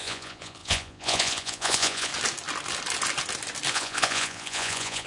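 Plastic bag of grated cheese crinkling as it is handled, with a sharp click about half a second in.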